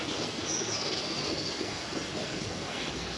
Soundscapes > Nature
🌿 I Want Spring Again – Spring Garden Soundscape 🌿
This beautiful field recording captures the authentic essence of a flourishing garden in full bloom. Close your eyes and listen to the harmonious symphony of chirping birds, buzzing insects, and the gentle natural ambience of a thriving garden – pure nature at its finest.
SOUNDSCAPE, INSECTS, WIND, GARDEN, FIELD-RECORDING, NOISE, BIRDS